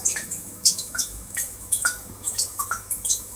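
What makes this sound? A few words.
water drips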